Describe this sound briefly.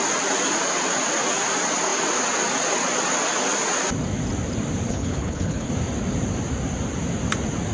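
Night insects, crickets, trilling steadily and high-pitched.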